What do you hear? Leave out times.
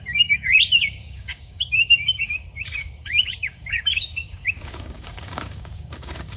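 Bulbuls calling at a decoy trap cage: quick, scratchy chirping phrases.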